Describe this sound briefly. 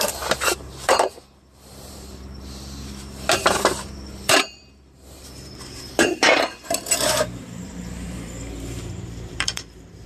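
Set sawdust-and-wax fire-starter pucks being knocked out of a metal muffin tin and set down on a hard surface: irregular clatters and knocks of hard wax against metal, in scattered clusters.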